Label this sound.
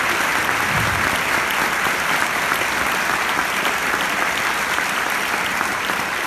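applause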